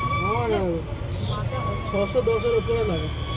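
Steady street-traffic rumble with a held vehicle horn, which sounds for about a second at the start and again from about halfway, under people talking.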